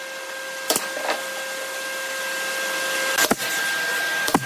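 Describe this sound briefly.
Pneumatic brad nailer firing brads into pine slats.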